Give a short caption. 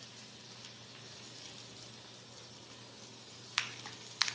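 Close-miked eating sounds of a lettuce wrap with grilled sausage.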